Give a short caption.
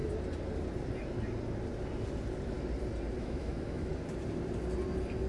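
Engine and road noise inside a moving vehicle.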